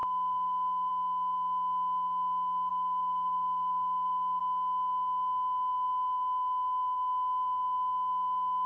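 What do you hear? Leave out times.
A steady, high-pitched test tone: one unbroken pitch held without change, over faint hiss.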